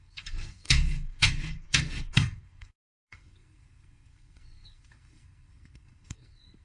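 Five loud knocks about half a second apart, then quiet with a small bird chirping a few times.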